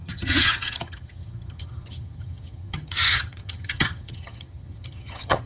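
Cardstock panels rustling and sliding on a craft mat as they are handled, with a few short dry swipes of a tape runner laying adhesive on the back of a panel. The longest rustle comes about half a second in, and there is a small click midway.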